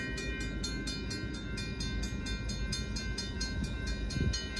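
Railroad grade crossing bells ringing with rapid, evenly spaced strokes, over the steady low rumble of an approaching freight train.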